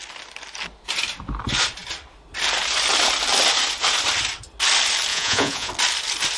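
Aluminium foil crinkling as a sheet is spread over a baking tray and pressed down by hand, loud from about two and a half seconds in. Softer rustling of parchment paper comes before that.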